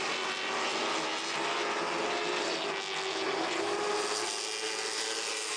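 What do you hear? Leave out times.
Stock car racing engines running hard around an oval, their pitch rising and falling as the cars go through the turns and down the straights. The engine noise swells a few times as cars pass closer.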